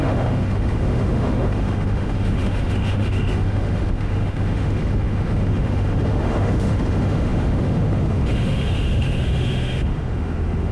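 Motorcycle riding at road speed: a steady engine hum under loud wind rushing over the microphone. A high-pitched steady tone sounds for about a second and a half near the end.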